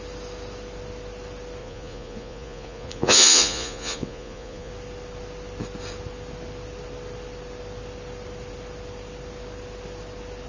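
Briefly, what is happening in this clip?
A cat gives two short breathy bursts.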